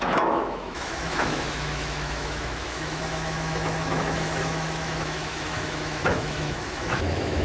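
Engine of an M3 amphibious bridging vehicle running steadily; its note shifts lower a little before the end. A few knocks stand out, one about half a second in and two more around three-quarters through.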